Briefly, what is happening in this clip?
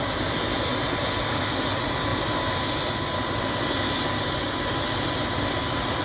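Helicopter's turbine engine running steadily on the ground, a constant high whine over the rush of the engine and rotor.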